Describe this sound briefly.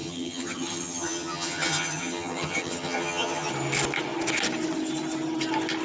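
Steel scissors snipping through a rubber balloon.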